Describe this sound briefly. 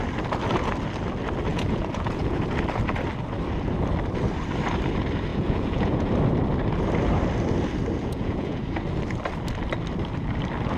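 Kona Process 134 mountain bike riding down a dirt trail: wind rushing over the microphone, with tyre noise and the bike's rattles and clicks over rough ground.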